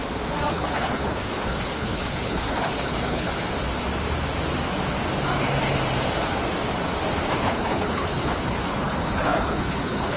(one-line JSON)
{"title": "Helicopter vs. Frank Gehry, Seattle, WA, USA - Helicopter/EMP Museum", "date": "2013-08-12 15:37:00", "description": "Recorded within the semi-cavernous entrance to the EMP Museum. Neat things happening as the sound of a passing helicopter filled the weird space.\nSony PCM-D50", "latitude": "47.62", "longitude": "-122.35", "altitude": "43", "timezone": "America/Los_Angeles"}